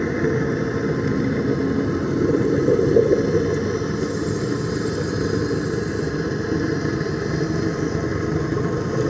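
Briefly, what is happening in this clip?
Scuba diver breathing through a regulator underwater.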